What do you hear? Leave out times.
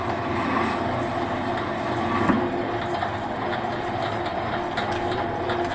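Small metal lathe running while turning a brass gear blank.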